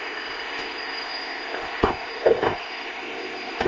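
A few hollow plastic knocks and clunks in the second half as the Bissell rug shampooer's clear plastic recovery tank is handled. Under them runs a steady hiss with a thin high whine.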